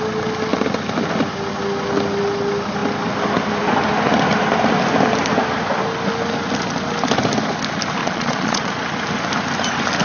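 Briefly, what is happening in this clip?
Volvo XC70 D5's five-cylinder turbodiesel running at low speed as the car crawls over gravel.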